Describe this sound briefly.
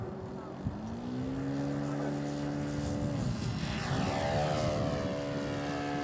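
Radio-controlled model aeroplanes' propeller motors droning, with several overlapping tones.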